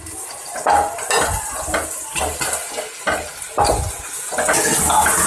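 Steel spoon scraping marinated mutton and onions off a plate into an aluminium pressure cooker, with a few sharp knocks of the spoon. The meat starts sizzling in the hot tomato masala, the sizzle growing louder near the end.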